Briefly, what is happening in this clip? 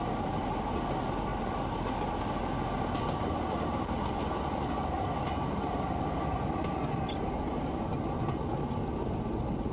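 Motor draisine running along narrow-gauge track: a steady, even drone of its small engine and wheels on the rails, with occasional clicks.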